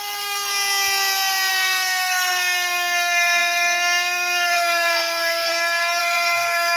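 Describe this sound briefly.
Handheld rotary tool with a carving bit cutting into a wooden walking stick.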